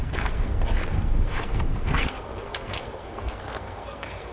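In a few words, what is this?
footsteps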